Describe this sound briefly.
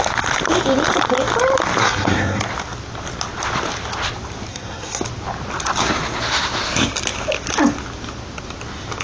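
Gift-wrapping paper crinkling and rustling in small, uneven bursts, with an occasional tear, as small hands grab and pull at wrapped boxes. Short vocal sounds come and go in between.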